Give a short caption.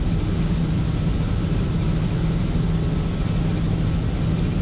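Helicopter in steady cruising flight, heard from inside the cabin: a loud, even drone of rotor and engine with a thin high whine running over it.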